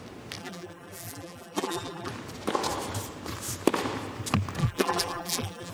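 Tennis rally on an indoor hard court: sharp racket strikes on the ball and ball bounces, starting about one and a half seconds in and coming roughly every half second to a second, with shoe squeaks and footsteps between them.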